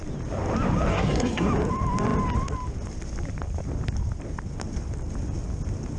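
Wind rushing over a small action camera and edges scraping over packed, groomed snow during a fast downhill run, with scattered light clicks. About half a second in it grows louder for a couple of seconds, with a brief wavering high tone near the end of that stretch.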